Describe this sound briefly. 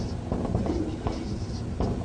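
Marker pen writing on a whiteboard: faint short strokes and small taps as words are written out.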